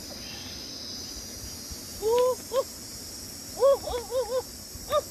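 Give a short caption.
Insects buzzing high and steadily.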